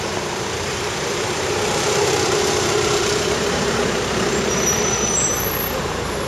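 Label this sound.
traffic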